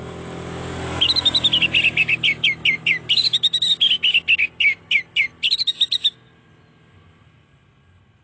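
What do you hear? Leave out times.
Orange-headed thrush singing.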